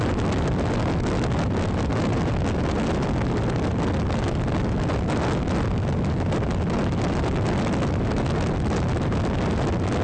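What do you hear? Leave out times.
Steady road and wind noise of a car driving at highway speed, with wind buffeting the microphone.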